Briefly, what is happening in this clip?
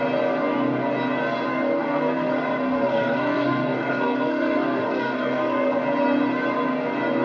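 Bells of St. Peter's Basilica pealing, several large bells ringing together in one dense, unbroken wash of overlapping tones.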